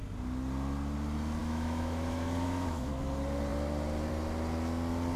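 BMW GS motorcycle engine pulling under acceleration, its note climbing slowly, with a short dip about two and a half seconds in like a gear change, then climbing again. Wind rush runs under it.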